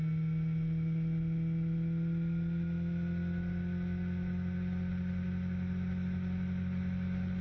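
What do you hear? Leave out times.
Motorcycle engine running hard on a race track.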